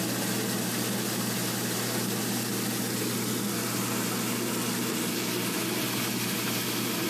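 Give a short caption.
Dry ice bubbling in water in a frosted plastic cup: a steady bubbling hiss with a low steady hum underneath.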